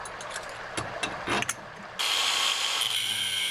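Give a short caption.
Socket wrench turning the nut on a homemade threaded-rod puller, metal working against metal as it draws a worn cutlass bearing out of a sailboat's stern tube.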